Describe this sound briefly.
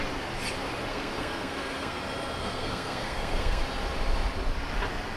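Heavy demolition equipment running.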